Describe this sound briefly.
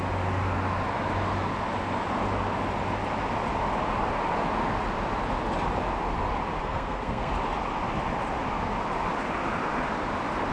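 Steady city road traffic noise heard from a moving bicycle.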